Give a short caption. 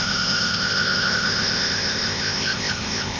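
Tsugami BS20-III Swiss-type CNC lathe machining under flood coolant: a steady mechanical hum and high whine over the hiss of cutting oil spraying.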